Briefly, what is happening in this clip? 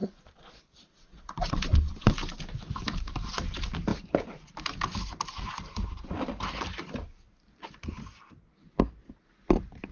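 Irish Setter puppies whining and yipping in short high-pitched calls, in three bouts, the last one longest. Between the calls, rustling and scuffling as the puppies scramble over fleece bedding, with a few light knocks.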